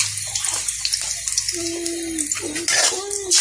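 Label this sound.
frying food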